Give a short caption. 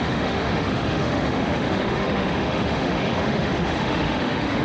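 Long freight train passing close by: a steady rumble and clickety-clack of steel wheels on the rails as hopper and tank cars roll past.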